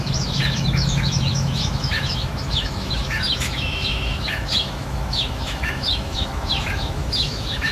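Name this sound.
bird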